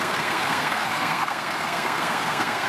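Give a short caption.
Small stream rushing and splashing through its narrow, stony bed.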